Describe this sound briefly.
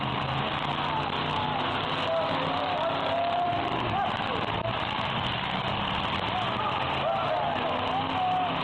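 Demolition derby cars' engines running and revving loud and rough.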